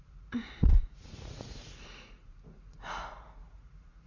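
A woman's breathy exhale and sigh close to the microphone, set off by a short voiced effort sound and a heavy low thump about a second in, then a softer breath near the three-second mark.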